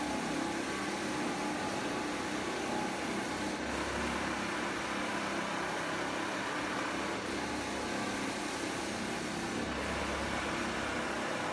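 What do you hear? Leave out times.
Electric walk-behind floor sander running steadily, its abrasive sanding a wooden parquet floor; a continuous, even noise.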